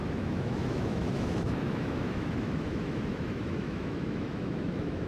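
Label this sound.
ocean surf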